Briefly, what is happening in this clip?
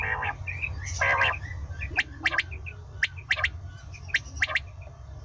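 Common quail (batair) calling, a quick run of short, sharp notes repeated over and over, with a low steady hum underneath.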